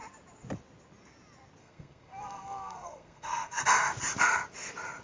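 A man cries out a drawn-out, falling "No!", then pants heavily in loud gasping breaths, about two a second, like someone jolted awake from a nightmare.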